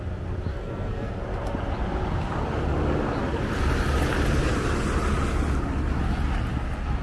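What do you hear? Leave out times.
A vehicle driving past on the street.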